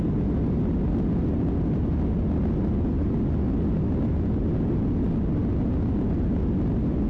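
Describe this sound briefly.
Jet airliner's engines at takeoff thrust heard from inside the cabin, a loud, steady low rumble mixed with the rumble of the wheels on the runway during the takeoff roll.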